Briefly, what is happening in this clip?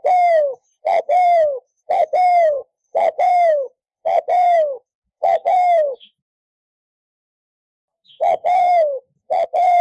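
Spotted dove cooing.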